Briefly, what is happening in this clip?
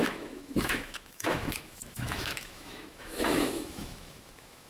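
Footsteps and several short knocks as tools are handled on a workbench.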